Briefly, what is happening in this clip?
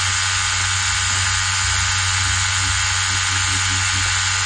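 Cartridge pen tattoo machine running with a steady electric buzz while the needle shades into skin.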